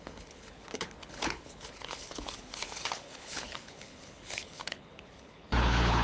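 Paper rustling and small clicks of things being handled on a desk, in short scattered bursts. About five and a half seconds in, it cuts suddenly to a loud, steady car engine hum heard from inside the cabin.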